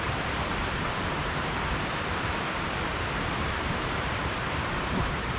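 A creek flowing with a steady, even rush of water.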